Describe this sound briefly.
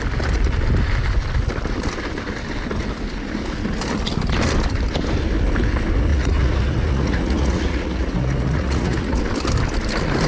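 Mountain bike ridden down a dirt and gravel trail: wind buffeting the helmet-camera microphone, tyres rumbling over gravel, and knocks and rattles from the bike over bumps.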